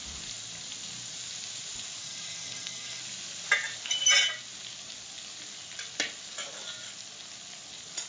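Warm oil poured over ground pickle masala of split mustard seed, salt and chilli powder in a large steel bowl, sizzling steadily as it froths up through the powder. A few sharp clinks of the ladle against the steel bowl come about three and a half seconds in and a few more later.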